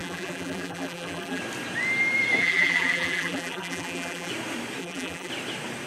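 A horse whinnying once: a high call of about a second and a half, starting about one and a half seconds in and wavering toward its end.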